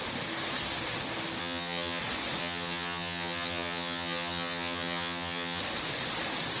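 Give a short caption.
Garden fountain jets shooting up and splashing down into their pools, a steady rushing of falling water.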